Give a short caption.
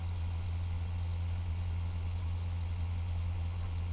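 Diesel engine of a Takeuchi TL10V2 compact track loader running steadily, a deep even hum.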